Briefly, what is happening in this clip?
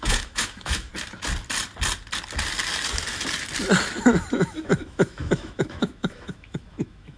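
Foil crisp packet being crinkled and worked open by hand in quick, regular crackles.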